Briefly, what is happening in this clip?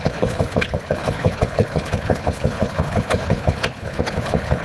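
Small single-cylinder stationary engine running steadily.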